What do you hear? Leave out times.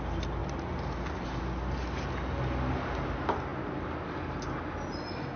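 Steady background rumble of street traffic, with a few light clicks and taps as a small plastic pot is handled to ease a succulent out of its potting soil.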